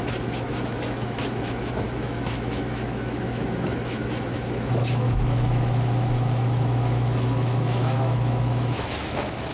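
Tomatoes being pushed through a plastic mandoline slicer, with repeated light clicks and knocks. Under them is a steady low electrical hum that grows louder for a few seconds after a sharper knock about four and a half seconds in.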